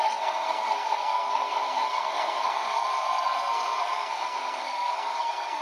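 Tsunami sound decoder in an HO-scale GE C44-9W model playing the sound of a GE diesel prime mover running steadily through the model's two small speakers. It sounds thin, with no bass.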